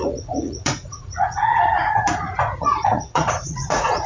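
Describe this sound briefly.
A metal spoon scrapes and knocks irregularly against a steel pan as a coconut-and-sugar mixture is stirred.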